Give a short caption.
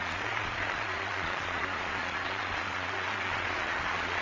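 A large audience applauding steadily: a standing ovation of sustained clapping filling a legislative chamber.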